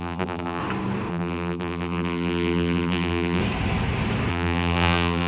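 A steady engine hum with a couple of held low tones, strongest in the middle, and a few faint clicks near the start.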